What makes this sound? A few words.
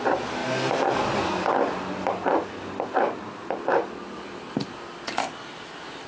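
objects handled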